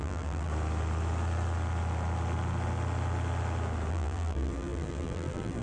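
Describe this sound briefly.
Paramotor engine and propeller running in flight.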